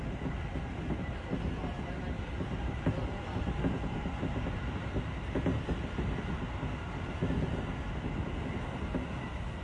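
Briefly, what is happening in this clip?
Tobu Railway electric train running steadily along the track, heard from inside the driver's cab: a continuous rumble of wheels on rail with a faint steady high tone and a few knocks.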